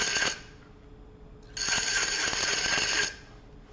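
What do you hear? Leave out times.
A hand tool held against an aluminum bowl spinning on a wood lathe, in two passes of harsh scraping with high ringing tones through it.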